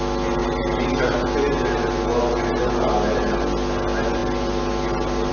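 Steady electrical mains hum, a buzz made of many even tones that does not change, with a faint murmur of voices under it.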